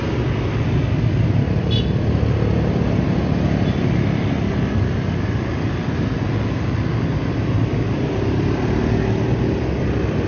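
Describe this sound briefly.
Steady road and traffic noise heard from a motorcycle riding slowly in congested traffic: the bike's own engine running, mixed with the surrounding cars and motorbikes.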